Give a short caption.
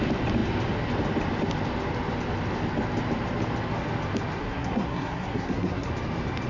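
Running noise of a Kintetsu electric train at speed, heard from inside the car: a steady rumble of wheels on rail with occasional clicks.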